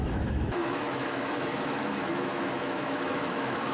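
Steady low hiss of room tone, with no distinct event; its character changes abruptly just under a second in, as at an edit.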